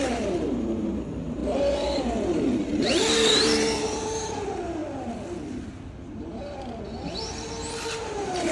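Simulated engine sound from a GT Power Bluetooth sound module on an RC car, rising and falling in pitch several times as the throttle is worked. A brief hissy burst with a squeal comes about three seconds in.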